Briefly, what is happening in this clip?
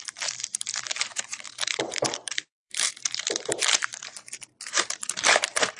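Foil trading-card pack wrapper being torn open and crinkled by hand, a run of crackling.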